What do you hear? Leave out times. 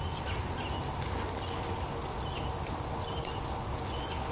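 Steady high-pitched chorus of insects.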